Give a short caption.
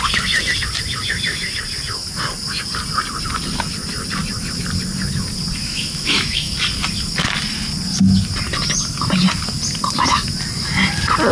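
A puppy moving about on bare dirt close to the microphone: faint scattered scuffs and taps.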